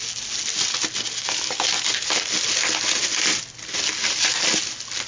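Plastic bubble wrap crinkling and crackling as hands pull it off a small cardboard box, with a short pause about three and a half seconds in.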